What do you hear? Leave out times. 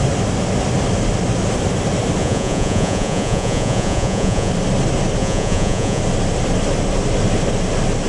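Flood-swollen, muddy waterfall rushing with a loud, steady noise of churning water.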